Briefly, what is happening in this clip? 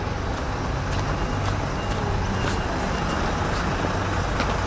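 Steady rumble of a vehicle engine and road traffic.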